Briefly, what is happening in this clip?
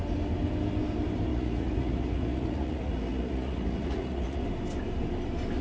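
Cabin sound of a Scania OmniLink three-axle city bus under way: its biodiesel engine and drivetrain run with a steady low rumble and a whine that rises and falls in pitch as the bus speeds up and slows.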